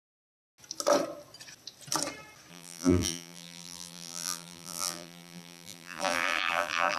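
Ingredients being tipped from small bowls into a clear plastic food processor bowl: three separate knocks and clinks about a second apart, the third deeper, then a busier stretch of clatter near the end.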